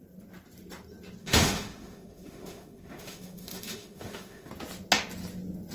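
Wood fire crackling in a small cast-iron wood stove: scattered faint ticks and pops, with a louder knock about one and a half seconds in and a sharp pop about five seconds in.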